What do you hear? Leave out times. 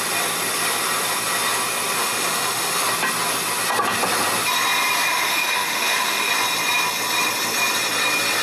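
Bench brake lathe running, turning a 2009 Chevy Silverado 2500 HD front brake rotor on its arbor: a continuous metallic machine noise.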